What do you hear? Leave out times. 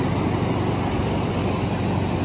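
Fast river rushing over rapids, a steady even noise of moving water.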